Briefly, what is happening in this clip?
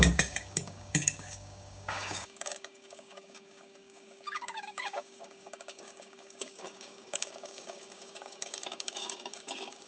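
Metal fork whisking egg and flour into a batter on a ceramic plate.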